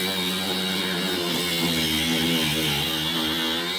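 Milwaukee M18 Fuel cordless angle grinder cutting steel, a loud high motor whine whose pitch wavers as the disc bites. It cuts off abruptly at the end.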